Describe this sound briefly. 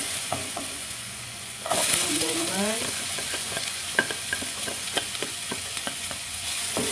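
Minced garlic sizzling in olive oil in a nonstick pan, stirred with a spatula that clicks and scrapes against the pan.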